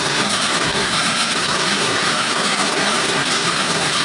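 Friden STW-10 motor-driven mechanical calculator running continuously through a bell (overflow) test: a steady, fast mechanical chatter and whir.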